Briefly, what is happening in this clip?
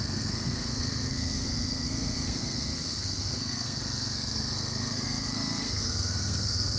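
Motorcycle engine running while riding a bumpy dirt track.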